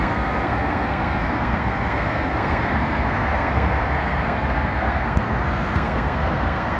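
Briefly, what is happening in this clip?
Steady noise of motorway traffic, an even wash with no single vehicle standing out.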